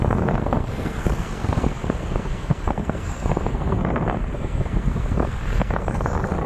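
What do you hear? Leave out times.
Wind buffeting the microphone of a moving motorcycle: a continuous rush of wind and road noise, heaviest in the low end.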